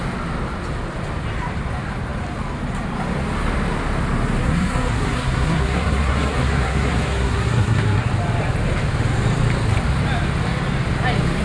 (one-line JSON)
{"title": "Sanchong, New Taipei city - SoundWalk", "date": "2012-10-05 21:33:00", "latitude": "25.07", "longitude": "121.50", "altitude": "10", "timezone": "Asia/Taipei"}